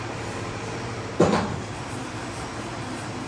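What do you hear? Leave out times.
Butcher-shop room sound: a steady low hum over background noise.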